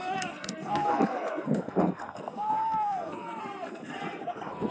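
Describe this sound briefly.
Football players shouting and calling to one another across the pitch during play, several voices overlapping.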